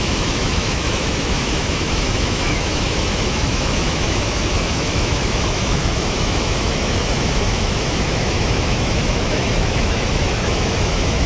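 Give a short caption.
Water of a small waterfall pouring over a dam's overflow: a loud, unbroken rush.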